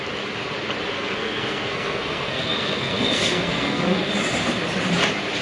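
Steady rushing background noise with no speech, and a brief click about five seconds in.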